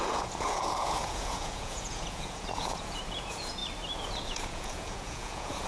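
Steady rush of a shallow, fast river, with a few light clicks and faint bird chirps high above it.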